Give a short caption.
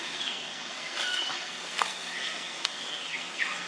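Birds calling: repeated sharp chirps that fall steeply in pitch, some in quick clusters later on, over a steady outdoor hiss.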